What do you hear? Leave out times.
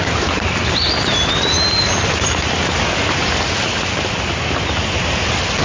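Steady hiss of falling rain with a bird calling over it in short, twittering phrases a few times.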